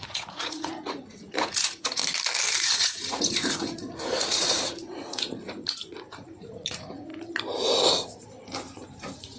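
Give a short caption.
Close-miked eating with the hands: fingers mixing pork curry into rice, a crisp papad being crumbled and crunched, and chewing, with many short sharp clicks.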